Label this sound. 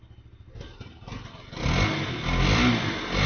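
motorcycle engine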